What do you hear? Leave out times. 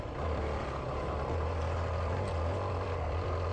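Enduro motorcycle engine running as the bike is ridden along a dirt track, heard from the rider's own bike, its note rising and falling with the throttle now and then.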